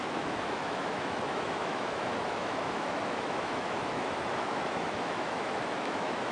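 Steady rush of flowing water from the hot springs' waterfalls and streams, an even hiss with no breaks.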